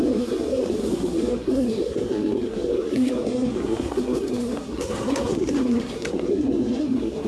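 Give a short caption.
Racing pigeons cooing, many overlapping calls making a continuous low warbling chorus, with a few faint clicks.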